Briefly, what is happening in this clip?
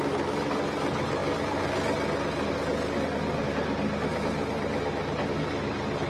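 Heavy engine running steadily at an even speed, a low continuous drone.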